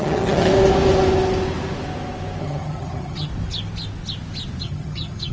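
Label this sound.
starling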